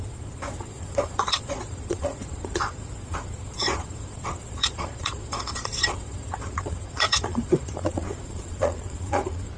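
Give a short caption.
A metal spoon clinking and scraping against a glass bowl of wet chalk paste, with close, wet mouth sounds of the paste being eaten. The sounds are irregular, sharp and separate.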